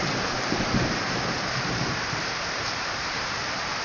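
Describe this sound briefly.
Rain falling steadily in an even hiss.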